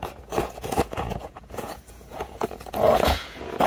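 Handling noise from a camera being picked up and moved: scattered clicks, scrapes and rustles, with two louder knocks near the end.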